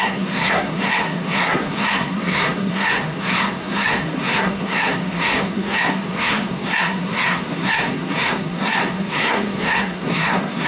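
Straight razor being stropped on a cloth strop: a steady run of short swishes of the blade across the fabric, about two strokes a second, as the freshly honed edge is finished.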